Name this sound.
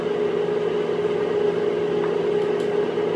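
electric motor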